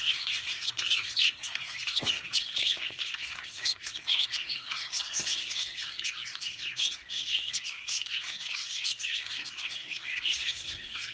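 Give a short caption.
A colony of budgerigars (parakeets) calling together: a constant, dense chatter of many overlapping chirps and squawks.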